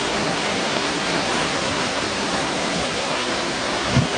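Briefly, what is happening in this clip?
Strong wind over a rough, whitecapped sea: a steady rushing hiss.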